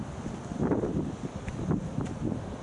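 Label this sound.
wind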